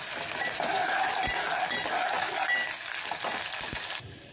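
Chopped onion, green chillies and curry leaves sizzling in hot oil in an aluminium pot while a steel spoon stirs them, with clicks, scrapes and short metallic rings of the spoon against the pot. The sizzling cuts off suddenly near the end.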